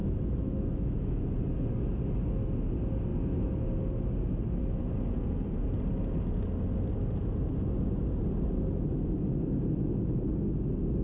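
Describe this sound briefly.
Car wash exit air dryers (blowers) running loud and steady with a faint whine, heard from inside the car.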